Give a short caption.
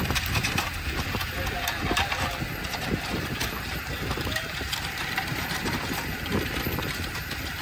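Outdoor construction-site ambience: wind buffeting the microphone as a low, uneven rumble, with faint voices and a few sharp clicks.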